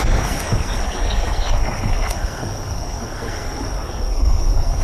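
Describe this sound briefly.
Uneven low rumble of wind on the microphone and water moving around a small fishing boat, with a faint steady high-pitched whine underneath.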